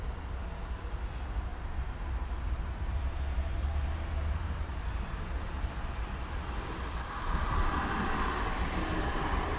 cologne, merheim, hohensyburgstr, tram station and gate
Cologne, Germany